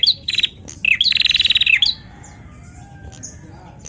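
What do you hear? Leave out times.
Female prinia (prenjak) calling.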